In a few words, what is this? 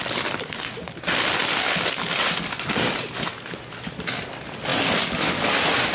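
play tunnel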